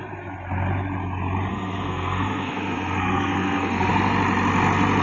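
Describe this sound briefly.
JCB backhoe loader's diesel engine running steadily while the machine pushes soil with its front loader bucket.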